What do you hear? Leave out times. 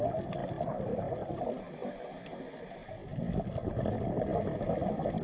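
Muffled underwater rumbling and gurgling of moving water picked up by a submerged camera.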